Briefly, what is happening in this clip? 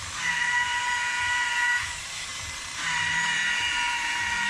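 Corded rotary polisher running with a foam pad against car paint.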